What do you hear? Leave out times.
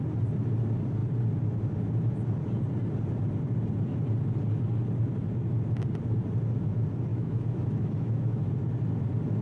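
Cabin noise inside an Airbus A330-200 airliner during the climb: the steady, loud low rumble of the engines and the air rushing past the fuselage.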